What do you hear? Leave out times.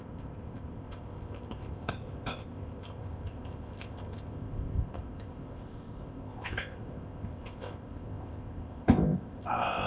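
Hand-eating sounds at a steel plate: fingers mixing rice with lentil dal, a spoon ladling dal from a glass bowl, and wet chewing and lip-smacking. Scattered small clicks run throughout.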